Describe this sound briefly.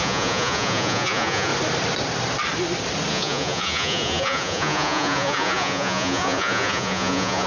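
Noodles frying in a hot wok: a steady sizzle broken by irregular sharp knocks of a spatula stirring against the pan.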